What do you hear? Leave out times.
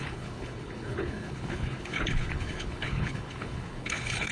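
Handling noises as a scup is unhooked and held on a boat's deck.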